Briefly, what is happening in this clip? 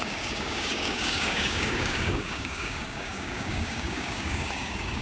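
Heavy rainforest rain falling steadily.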